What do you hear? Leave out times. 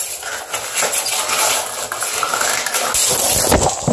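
Rubber water balloons squeaking and rustling as they are squeezed.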